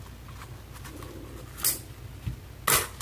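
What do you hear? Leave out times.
A turkey feather quill being split and trimmed by hand with a pocket knife and scissors: a scattered run of sharp cracks and snips, with soft tearing of the feather between them.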